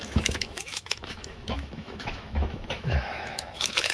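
Foil booster-pack wrapper crinkling and tearing as it is opened by hand: a run of small crackles with a few soft low bumps from handling.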